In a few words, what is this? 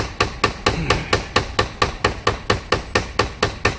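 hammering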